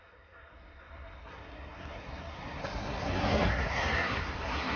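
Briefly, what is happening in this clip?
Train passing close by on snow-covered track, its wheels clattering over rail joints in an even rhythm.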